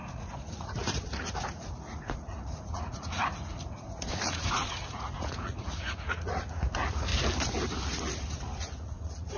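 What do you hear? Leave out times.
German shepherd panting from exertion as it runs, with repeated crunching footsteps through dry fallen leaves.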